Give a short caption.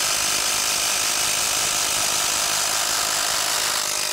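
Two 12-volt impact drivers, a Hyper Tough brushless and a DeWalt, hammering together as they drive 6-inch structural screws into a wooden post.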